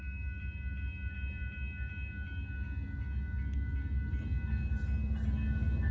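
Railroad crossing bell ringing steadily over the low rumble of an approaching Amtrak GE P42DC diesel locomotive, which grows louder as the train nears the crossing.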